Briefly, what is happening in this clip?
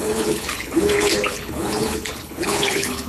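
Brastemp BWK14 14 kg top-load washing machine agitating a load of jeans.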